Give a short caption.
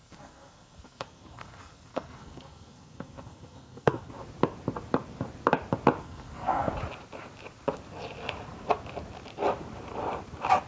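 Hands handling things.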